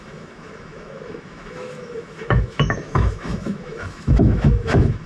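Hard metal objects, such as tools or parts, being handled and set down on a workbench: a run of sharp knocks and clatters in the second half, the loudest near the end.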